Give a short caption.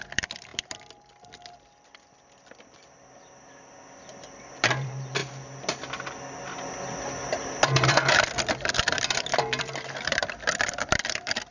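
Twin-shaft shredder's steel cutter discs crushing a hard plastic toy truck: dense crunching, cracking and snapping of plastic.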